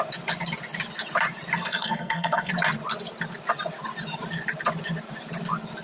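Wire whisk stirring a thick yogurt-and-spice paste in a glass bowl: faint, irregular clicks and scrapes of metal on glass, with two louder clicks about one and two and a half seconds in.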